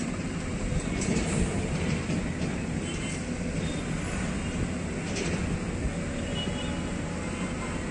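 Diesel engine of a loaded tipper truck running steadily at low speed, with no gear changes or revving.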